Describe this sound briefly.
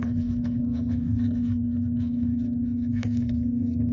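Scissors snipping through a craft foam sheet, a run of short crisp cuts.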